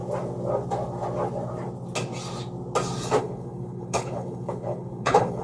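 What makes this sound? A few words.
spoon in pot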